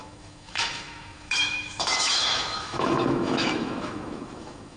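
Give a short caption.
Silver altar pieces, candlesticks and a crucifix, knocking and clinking against each other as they are handled.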